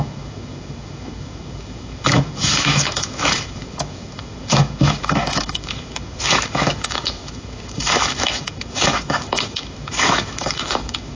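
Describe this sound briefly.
Hands stretching, pulling and squishing fluffy slime with clay mixed in, making irregular sticky crackles, pops and tearing sounds.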